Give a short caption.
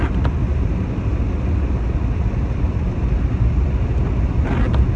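Inside a moving car on a wet road: a steady low rumble of engine and tyres.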